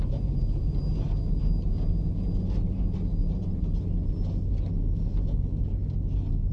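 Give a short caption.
Steady low rumble of a B-52 bomber's eight jet engines, heard inside the cockpit.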